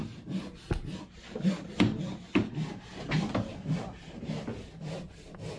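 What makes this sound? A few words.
hand saw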